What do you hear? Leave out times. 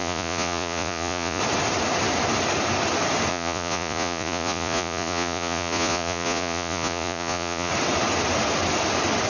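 Steady rain falling as an even, unbroken hiss, with no separate drops, thunder or other events standing out.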